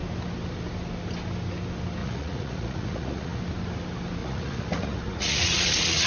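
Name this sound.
running water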